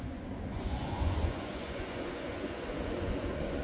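Avanti West Coast Class 390 Pendolino electric train pulling away from the platform, with a steady low rumble from its wheels and running gear. A short hiss fades out right at the start.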